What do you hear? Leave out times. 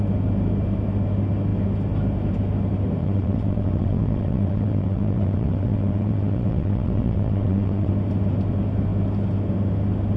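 Steady low hum inside a stationary E3-series Shinkansen car: its onboard equipment and air conditioning running while the train stands at the platform.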